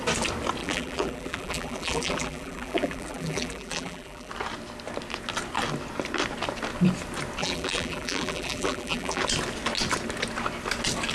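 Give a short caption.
Eating sounds from crispy fried chicken: irregular crisp crunches as the breading is bitten, mixed with chewing.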